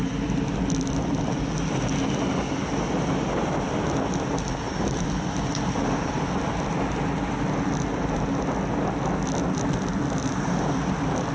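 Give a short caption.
Steady rush of wind and road noise picked up by a road bike's handlebar-mounted Garmin Virb XE action camera, riding at about 20 mph, with cars passing in the next lane and small ticking rattles throughout.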